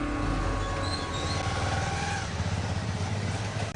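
Busy street noise with a small motorcycle engine running as the bike rides slowly along the lane.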